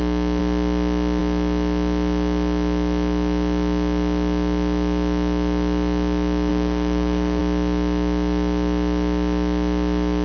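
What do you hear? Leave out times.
Steady electrical mains hum: a low buzz with several evenly spaced overtones and a faint hiss under it, never changing in pitch or level.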